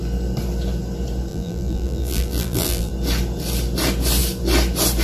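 Quick rubbing and scraping strokes from handled cleaning things, about three a second, starting a little before halfway through, over a low steady hum.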